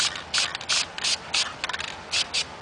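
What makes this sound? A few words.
spray can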